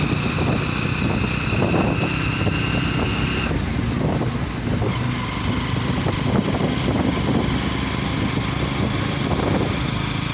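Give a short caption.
Steady engine and road noise heard on board a moving vehicle in traffic.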